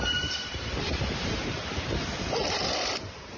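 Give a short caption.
Irregular rustling and handling noise over a steady hiss, with a few low knocks, as hands work on a scooter's kickstand and rear brake cable.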